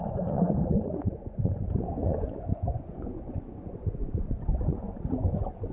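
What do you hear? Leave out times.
Water rushing and gurgling over an action camera's microphone as snorkellers swim in the sea.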